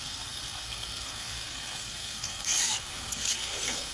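Semolina sizzling with a steady hiss as it roasts in oil in a pan, at the stage where it has just started to roast. About two and a half seconds in, a metal spoon stirs and scrapes it against the pan, with a few light clicks.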